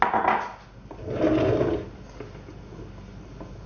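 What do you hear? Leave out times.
Metal beaters clicking and clattering as they are handled and fitted into a Sunbeam stand mixer over a stainless steel bowl.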